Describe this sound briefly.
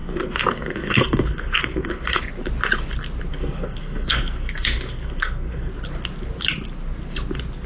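A person biting into and chewing a Korean fried chicken drumstick close to the microphone: irregular crunches and wet mouth clicks.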